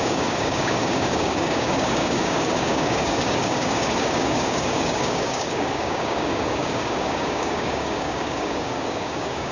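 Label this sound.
rain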